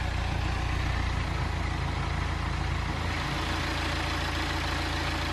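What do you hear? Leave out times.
BMW N47 four-cylinder diesel engine idling steadily on its first run after a timing chain replacement.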